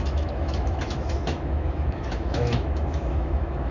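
Scattered light metallic clicks and taps as a butane canister is handled and seated in a portable gas stove's canister compartment, over a steady low rumble.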